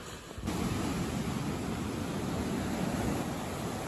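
Surf breaking and washing up the sand: a steady rush of waves that starts abruptly about half a second in, after a quieter stretch.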